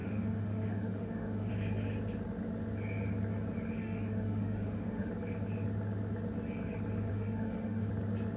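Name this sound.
ship engine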